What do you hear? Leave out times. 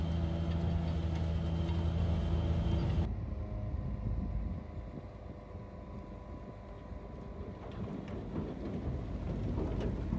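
Heavy earthmoving machinery.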